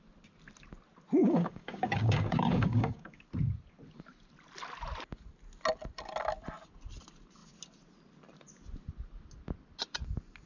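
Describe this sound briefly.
Scattered knocks, clicks and handling sounds as a small portable gas camp stove is screwed onto its canister and set up beside cook pots.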